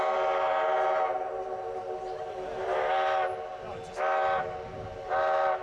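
Durango & Silverton narrow-gauge steam locomotive's whistle blowing: a long blast that stops about a second in, then three shorter blasts roughly a second apart.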